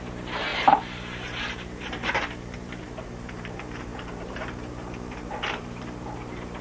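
Handling noises: a few short knocks and rustles as things are moved about, the loudest a sharp knock about half a second in, over a steady electrical hum.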